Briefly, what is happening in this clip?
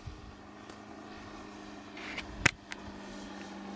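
The nose propeller engine of an SF 33 motor glider in flight, a steady hum that slowly grows louder as the plane comes closer.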